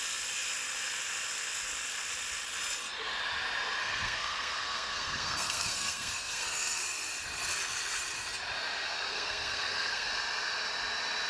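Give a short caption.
Angle grinder with a segmented diamond blade cutting through concrete paving blocks: a continuous grinding whine, its sound shifting several times as the blade bites into the stone and eases off.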